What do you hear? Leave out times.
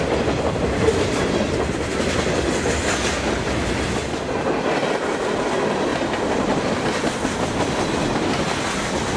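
Freight cars of a passing train rolling by close up: a steady, loud rumble of steel wheels on rail, with rhythmic clacking over the rail joints.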